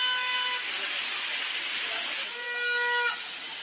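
Waterfall water pouring and splashing close by in a steady loud rush. Over it, a steady horn-like toot is held for about a second twice: at the start and again near the end.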